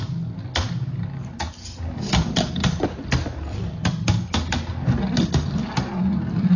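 Two Beyblade Burst spinning tops, Right Artemis and Dusk Balkesh, battling in a plastic Hypersphere Beystadium: a steady low whirr broken by sharp, irregular clacks as the tops collide and knock about the stadium, often several in quick succession.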